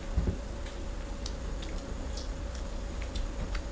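Two people eating by hand, chewing and smacking their mouths, with small irregular clicks scattered throughout over a faint steady hum.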